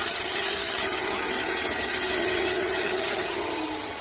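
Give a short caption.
Redstone abrasive cut-off (chop) saw cutting through steel bar.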